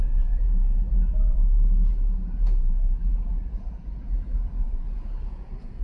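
Low steady rumble, with a few sharp clicks, one about two and a half seconds in and one near the end.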